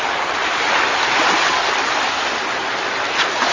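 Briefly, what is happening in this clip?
Open-sea water rushing and splashing beside a moving boat, with wind.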